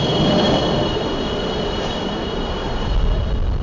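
F-22 Raptor's twin Pratt & Whitney F119 turbofan engines running on the ground: a dense, steady rumble under a high whine of several steady tones, the low rumble swelling near the end.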